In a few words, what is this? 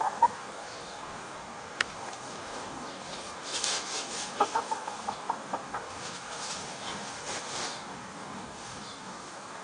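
chicken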